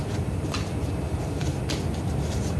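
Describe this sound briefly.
Tarot cards being shuffled by hand.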